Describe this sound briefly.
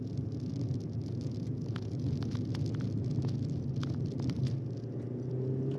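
Citroën C2 SensoDrive's engine and road noise heard from inside the cabin while driving.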